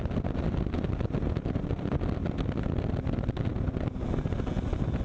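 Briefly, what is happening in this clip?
KTM motorcycle engine running steadily at around 100 km/h, heard under heavy wind rush on the microphone.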